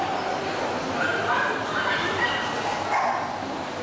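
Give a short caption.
Dogs yipping and barking in short calls, several times, over a steady murmur of voices in a large hall.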